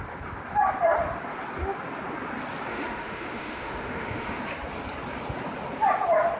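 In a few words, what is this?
dog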